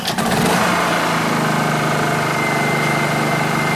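Honda EU2000i inverter generator being pull-started: a short rising whirr, then the engine catches about half a second in and runs steadily.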